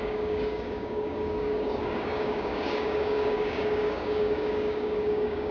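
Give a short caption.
Airbus A380 jet engines running at low taxi thrust: a steady whine over an even rumble, with no change in pitch.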